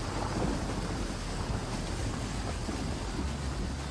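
Water splashing and churning around an SUV's front tyre as it drives through a shallow river crossing, with a steady low rumble underneath.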